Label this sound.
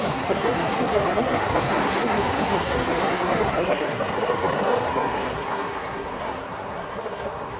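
train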